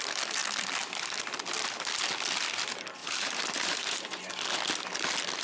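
Packaging being unwrapped by hand: a dense, continuous crinkling and rustling crackle with many sharp crinkles.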